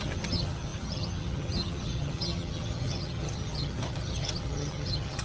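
Birds chirping, many short high calls scattered through, over a steady low rumble.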